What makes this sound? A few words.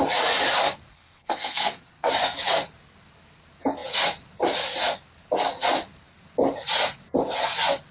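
plaster scraping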